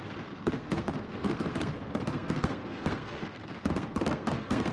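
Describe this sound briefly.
Aerial fireworks shells bursting in quick succession.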